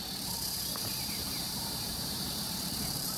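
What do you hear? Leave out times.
Steady high-pitched drone of an insect chorus.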